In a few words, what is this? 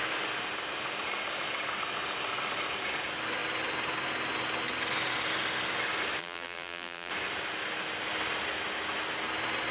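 sander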